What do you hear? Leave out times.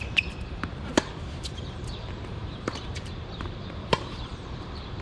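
Tennis balls being struck by racquets and bouncing on the court.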